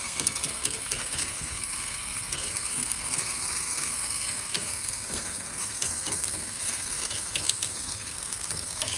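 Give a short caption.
Takoyaki batter frying and sizzling in the wells of a three-plate takoyaki griddle. Now and then a sharp click comes from the metal pick turning the balls.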